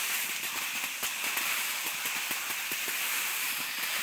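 Skis sliding over packed snow: a steady hiss with many small, irregular crackles and clicks.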